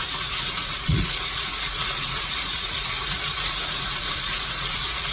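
Hamburger patties frying in a skillet, a steady high sizzle. One soft low thump comes about a second in, from the press-down vegetable chopper being pushed.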